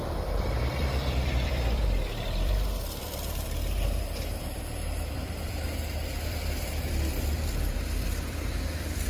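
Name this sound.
dump truck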